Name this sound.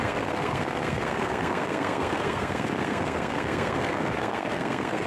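rain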